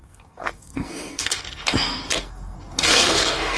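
Sharp little clicks of metal and glass beads and a magnetic clasp being handled, then about a second of hissy rustle as the beaded necklace is laid down on a wooden table.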